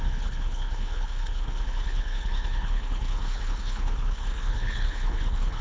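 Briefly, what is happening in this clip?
Jaguar XJS V12 engine running at a low, steady idle, one bank of its cylinders without compression.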